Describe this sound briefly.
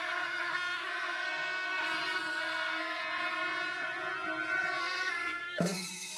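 Kombu horns of a Kerala temple festival ensemble blaring sustained, overlapping notes.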